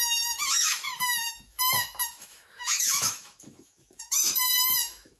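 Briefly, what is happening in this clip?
A miniature dachshund puppy chewing a squeaky ball toy. The toy squeaks in quick runs of several squeaks, with short pauses between the runs.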